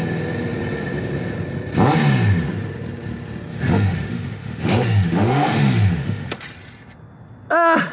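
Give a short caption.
Honda CBR 1000cc sportbike's inline-four engine running at a standstill and revved in repeated short blips, the pitch rising and falling back each time, with a steadier idle between them.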